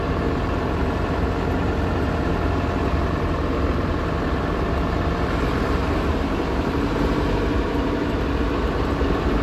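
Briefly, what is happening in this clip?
IMT 577 DV tractor's diesel engine running steadily while driving, heard from inside the cab.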